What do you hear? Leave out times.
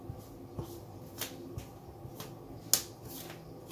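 Fingers rubbing butter into flour in a plastic mixing bowl.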